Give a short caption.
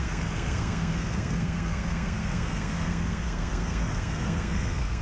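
Honda VFR800's V4 engine running steadily at a cruise, with wind rushing over the microphone on the moving motorcycle.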